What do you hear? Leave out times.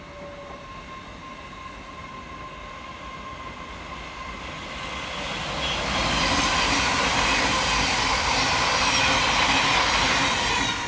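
A train passes through the station.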